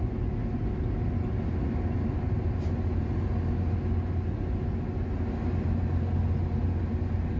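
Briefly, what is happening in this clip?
Vehicle engine and road noise heard from inside the cab while driving on a highway.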